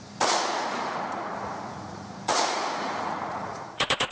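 Two shots from a Smith & Wesson Shield 9mm pistol, about two seconds apart, each trailing off in a long fading echo. Near the end comes a quick run of about six sharp clicks.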